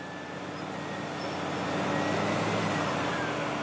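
Wheel loader running as it works a pile of sugarcane bagasse: a steady engine noise that swells slowly louder towards the middle, with a faint whine that rises and then falls in pitch.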